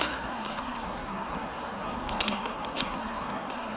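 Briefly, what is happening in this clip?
Plastic layers of a 3x3 Rubik's cube being turned by hand: a few irregular sharp clicks and clacks over a steady faint hiss.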